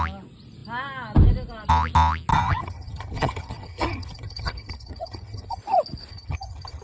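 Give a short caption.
Dogs yipping and growling as they play tug-of-war over a rope toy.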